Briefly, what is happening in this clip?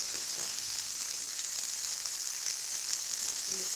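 Raw shrimp sizzling steadily in butter and olive oil in a frying pan.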